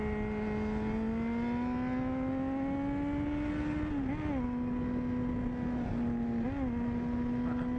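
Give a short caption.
Yamaha FZ6N's inline-four engine pulling hard at high revs, heard from the rider's seat over steady wind rush. Its note slowly sinks and climbs again with throttle, with several quick dips and catches as the throttle is eased and reopened through the bends.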